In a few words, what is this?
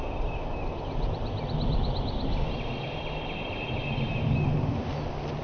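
coyote call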